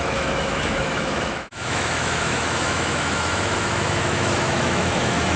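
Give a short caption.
Ferrari 599 GTO's V12 idling, a steady low drone that settles in about half way through, over city traffic noise.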